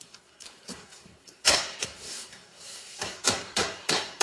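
A flat hand slapping grip tape down onto a scooter deck clamped in a vise, pressing the tape onto the metal: one hard slap about one and a half seconds in, then about five quick slaps near the end, roughly three a second.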